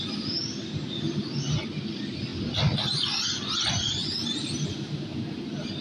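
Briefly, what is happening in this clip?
1/10-scale electric RC off-road cars running on an indoor carpet track: high-pitched motor whine rising and falling as they speed up and slow down, with a few sharp knocks.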